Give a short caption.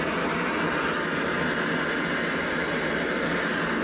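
Handheld gas torch burning with a steady hissing flame while brazing a brass stove fuel tank with filler rod.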